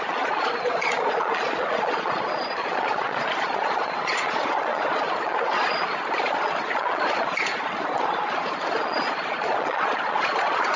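Pillow-type horizontal flow-wrapping machine running with a steady hiss and scattered sharp clicks, while plastic film wrap rustles as wrapped buns are handled.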